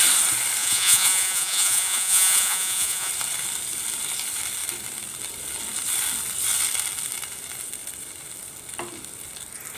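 Masala gravy thinned with water, sizzling and bubbling in a pan while a spatula stirs it. The sizzle is loudest at first and fades gradually as the gravy settles toward the boil.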